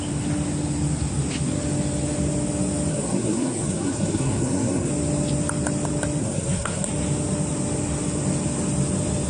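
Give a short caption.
Steady mechanical hum of a motor running.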